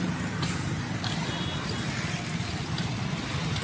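Street traffic: motorcycle engines running close by as motorbikes pass along the road, over a steady low engine hum.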